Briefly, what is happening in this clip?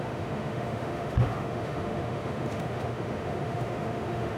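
Steady background hiss and hum of a small room.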